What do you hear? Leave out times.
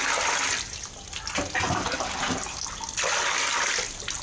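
Water sloshing and splashing in a tub as gloved hands stir and rinse sliced raw potatoes, with a plastic basin scooping and pouring water.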